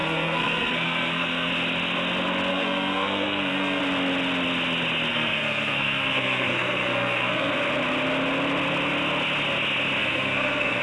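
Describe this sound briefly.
Motorcycle engine heard from on the bike, its revs rising and falling again and again as it accelerates out of bends and eases off into them, over a steady rush of wind and road noise.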